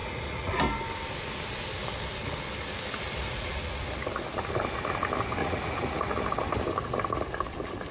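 Pot of lentil soup coming to a boil: a steady hiss with bubbles popping, which gets busier about halfway through. A single sharp click comes about half a second in.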